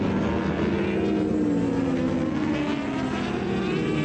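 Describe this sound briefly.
World Superbike racing motorcycles running hard through a corner one after another, their engines revving up through the gears so the pitch keeps rising and falling.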